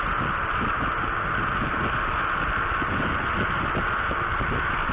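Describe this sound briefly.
Steady rush of wind on an action camera's microphone mixed with the noise of a moving vehicle, with irregular low buffeting thumps.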